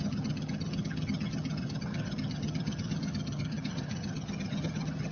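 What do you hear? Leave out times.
A steady low drone, like an engine idling, that holds at an even level with no breaks.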